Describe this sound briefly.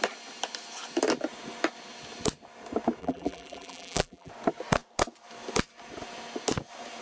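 Pneumatic brad nailer driving 1¼-inch brad nails through a plywood panel into a pine box frame: many sharp shots in quick, irregular succession.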